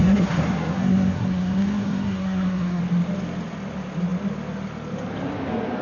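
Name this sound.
car engine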